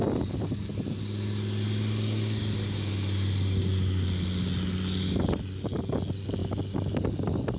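Land Rover Defender's engine running steadily under heavy load, towing through soft sand, its note sagging slightly in pitch. About five and a half seconds in, the steady note breaks up into choppy, knocking noise.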